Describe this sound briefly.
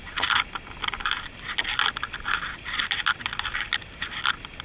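Irregular sharp clicks and ticks, sometimes in quick clusters, heard through an underwater camera on a fishing line.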